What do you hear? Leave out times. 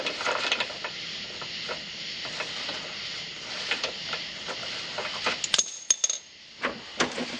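Metal hand tools clinking and clicking under a truck, in irregular runs, as a ratchet and socket tighten bolts back up, over a steady background hiss.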